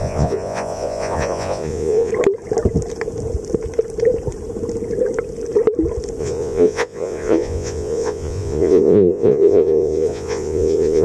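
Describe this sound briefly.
Underwater ambience picked up by a submerged camera: a steady drone that swells and fades, with scattered sharp clicks and low thumps throughout.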